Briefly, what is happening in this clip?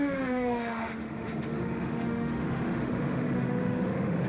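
Tracked feller-buncher with a disc-saw felling head running hard.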